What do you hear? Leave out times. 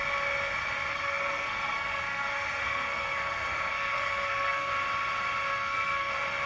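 Sound decoder of an H0-scale ČSD class 751 "Bardotka" diesel locomotive model playing the diesel engine idling steadily. It comes through the model's small onboard speaker, so it sounds thin and has no low end.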